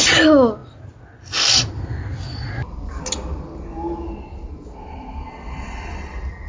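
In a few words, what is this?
sneeze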